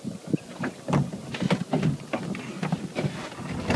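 Irregular light knocks and taps aboard a drifting speedboat whose engine is off because it has run out of fuel.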